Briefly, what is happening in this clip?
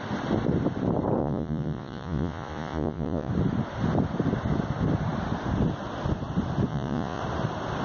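Wind buffeting the microphone in uneven gusts, over ocean surf washing against a rocky shore.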